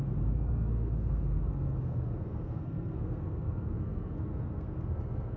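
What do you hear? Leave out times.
Car road noise while driving.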